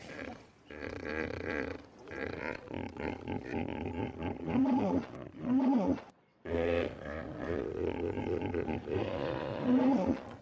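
Hippopotamus calling: a series of deep, pitched grunts and honks, with the loudest rising-and-falling calls about four and a half, five and a half and nine and a half seconds in.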